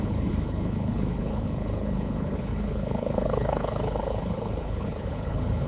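Medical helicopter hovering nearby, its rotor and turbine making a steady, loud drone.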